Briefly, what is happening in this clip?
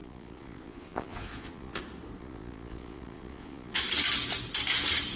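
Steel surgical instruments clinking.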